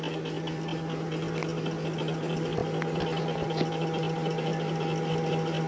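Chicken pieces deep-frying in hot oil: a quiet, steady sizzle over a steady low hum, with a few light clicks as metal tongs turn a drumstick. The sound cuts off abruptly near the end.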